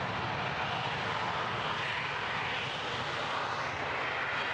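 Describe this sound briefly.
Belgian Air Force F-16's Pratt & Whitney F100 turbofan in afterburner during its takeoff run and climb-out.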